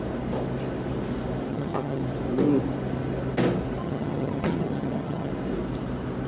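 Steady low hum of room noise, with four short knocks or clicks in the middle, the sharpest about three and a half seconds in.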